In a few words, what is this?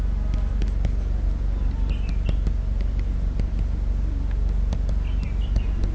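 electrical hum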